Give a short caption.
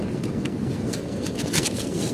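Metal detecting pinpointer beeping at a steady high pitch as it is probed into a hole in beach shingle.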